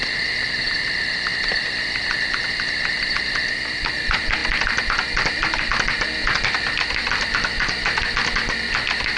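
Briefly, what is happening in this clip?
Night ambience: a steady chorus of crickets.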